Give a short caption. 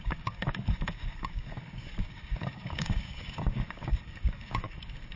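Mountain bike ridden fast over a bumpy dirt trail: a constant, irregular clatter of knocks and rattles from the bike over the trail surface, with rolling tyre noise underneath.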